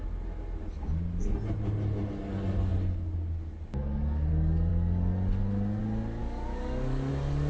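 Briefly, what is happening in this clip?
Toyota AE86 Corolla's four-cylinder engine accelerating through the gears, heard from inside the cabin: the pitch climbs in each gear and drops at each of about four upshifts.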